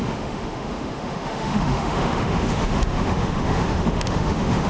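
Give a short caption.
Surf breaking on a boulder and pebble beach, the noise swelling and easing as waves surge in, with wind buffeting the microphone.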